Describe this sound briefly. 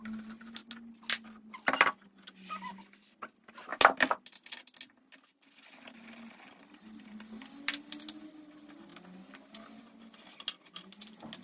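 Scattered metallic clinks and knocks of screws and a wrench being handled as a cat scratching post is taken apart.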